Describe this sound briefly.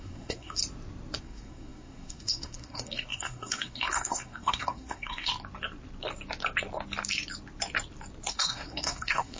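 Close-miked chewing of Trolli spider-shaped gummy candy: many quick, irregular mouth clicks and squishes.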